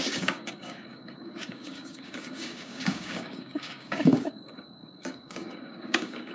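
Light, scattered clicks and rattles of a cat's ball-track toy as a kitten bats at the ball in its plastic ring, with a short louder voiced sound about three and a half seconds in.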